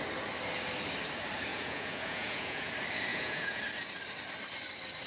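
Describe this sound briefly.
An electric passenger train crossing a brick arch railway bridge.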